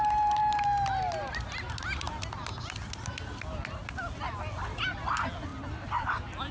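Spectators cheering at a children's race: one voice holds a long, steady, high shout for about a second and a half, dropping in pitch as it ends. A run of sharp claps follows, then scattered children's shouts.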